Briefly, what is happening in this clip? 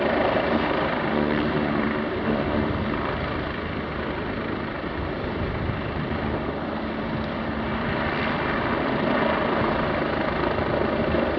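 Helicopter hovering low overhead: steady rotor and turbine noise that swells and eases slightly as it holds position.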